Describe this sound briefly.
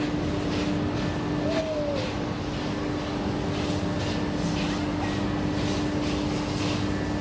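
NSW 59 class 2-8-2 steam locomotive 5910 working slowly.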